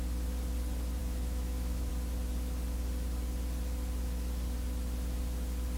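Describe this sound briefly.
Steady low buzz with hiss on the soundtrack of a silent 8mm film transfer. A strong low hum and a few fainter steady tones run without change, with no sound from the filmed scene.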